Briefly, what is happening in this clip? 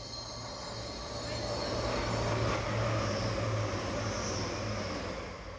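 Class 221 Super Voyager diesel-electric multiple unit running past on the adjacent track, its underfloor diesel engines humming low over wheel and rail rumble, with a high wheel squeal.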